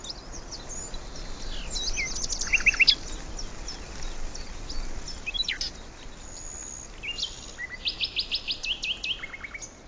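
Small birds chirping and calling in quick runs of high notes and short trills, over steady background noise.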